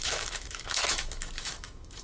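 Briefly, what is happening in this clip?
Plastic wrapper of a basketball trading-card pack crinkling and tearing as the pack is ripped open.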